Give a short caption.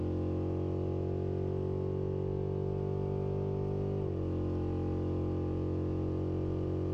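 Supercharged, cammed 5.7 Hemi V8 of a 2011 Ram 1500 R/T on a drag-strip run.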